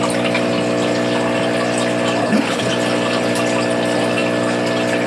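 Steady hum of the aquaponics system's water pump, with water running and trickling through the system.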